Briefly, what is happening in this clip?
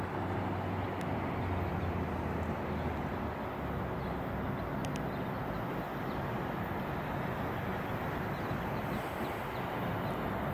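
Steady low rumble of an approaching BNSF double-stack freight train's diesel locomotives, blended with passing road traffic.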